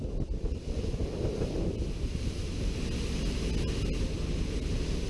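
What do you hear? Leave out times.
Wind buffeting the camera's microphone on the open upper deck of a motor yacht running at speed, over the rush of water and wake along the hull. The sound is a loud, unsteady rumble.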